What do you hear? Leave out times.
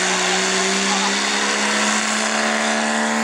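Dodge Ram's Cummins turbo-diesel pulling hard under load, its engine note holding.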